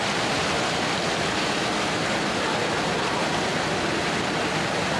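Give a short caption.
Fountain jets splashing steadily into the fountain's basin: an even, unbroken rush of falling water.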